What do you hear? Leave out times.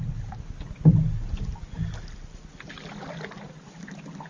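Canoe being paddled on calm water: light swishing and dripping from the paddle.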